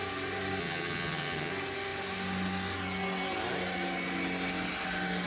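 An engine running steadily with a low, even hum whose pitch drifts slightly.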